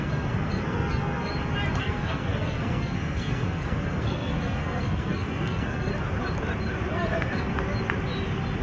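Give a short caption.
Open-air ambience at a cricket ground.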